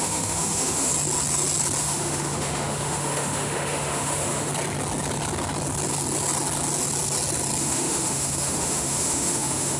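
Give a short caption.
Light aircraft's piston engine and propeller heard from inside the cockpit in cruise: a loud, steady drone with a rushing noise over it.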